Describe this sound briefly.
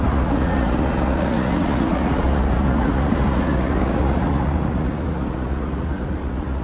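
Steady, loud city street traffic noise.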